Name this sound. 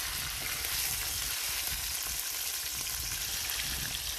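frying food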